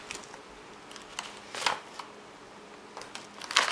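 Foil blind-bag packet crinkling as hands handle it and work it open: one short rustle a little before the middle, then steady crinkling starting near the end.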